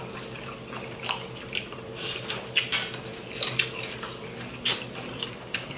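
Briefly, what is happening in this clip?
Forks tapping and scraping on plates, mixed with close chewing and mouth sounds of two people eating salad and pasta: many short, irregular clicks and crunches.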